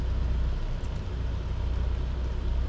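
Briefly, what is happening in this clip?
Catamaran's diesel engine running steadily at a low hum while the boat is re-anchored.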